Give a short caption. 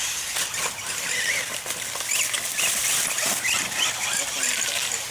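Radio-controlled monster trucks driving and spinning their tyres through mud, with swells as the trucks rev and throw mud, under the voices of spectators talking.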